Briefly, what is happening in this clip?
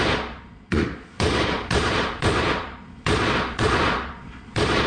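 Small hammer striking a steel T-nut, driving it into a wooden strip.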